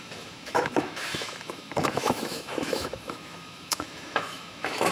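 Irregular light knocks and clicks of stainless steel tube bends and tools being handled and set in place on a workbench, a handful of separate strikes with the sharpest about a second in.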